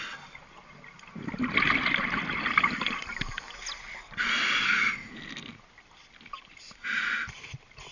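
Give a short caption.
Underwater scuba breathing through a demand regulator.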